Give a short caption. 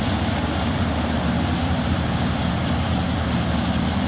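Terex RH170 hydraulic mining shovel running under load as it digs into the face: a loud, steady, low engine drone.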